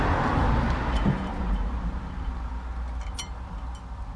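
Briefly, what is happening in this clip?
Light metallic clinks and rattles, scattered and irregular, as new steel-backed brake pads and their spring retaining clips are handled and worked into the rear brake caliper of a VW Golf MK4. A steady low rumble runs underneath.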